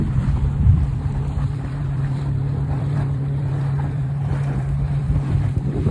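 Steady engine hum from the vessel pushing the barge, with wind buffeting the microphone and water splashing against the barge's edge.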